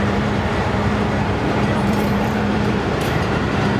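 Heritage passenger train cars rolling slowly past on the track, a steady rumble with a low hum running under it.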